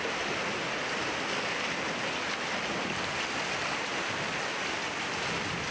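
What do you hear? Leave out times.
Heavy rain mixed with hail falling steadily, an even rushing hiss.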